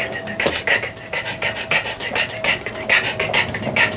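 A man making rhythmic, breathy mouth sounds: short sharp exhales about three or four a second, like vocal percussion or beatboxing.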